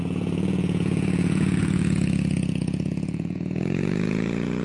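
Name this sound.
motorcycle engine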